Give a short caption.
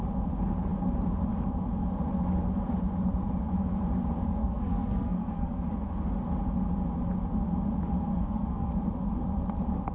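Steady wind and road rumble picked up by a bike-mounted camera while riding.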